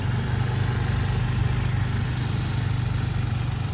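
Motor scooter engine running steadily as it is ridden, a low, even drone.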